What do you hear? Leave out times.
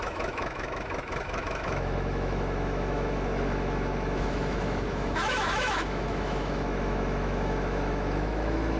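Truck engine sound running steadily, shifting pitch a few times.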